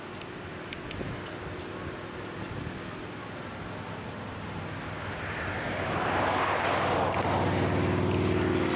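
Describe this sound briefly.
Steady drone of a Viking CL-415 air tanker's twin turboprop engines.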